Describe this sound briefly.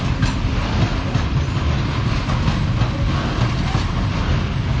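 Freight train wagons rolling past on the track: a steady loud rumble with wheels clicking over the rail joints.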